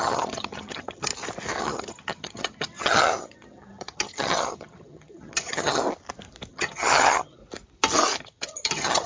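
Thick milk-and-vermicelli kheer (seviyan) boiling in a kadai, big bubbles bursting with soft plops every second or so. A steel ladle scrapes and clicks against the pan.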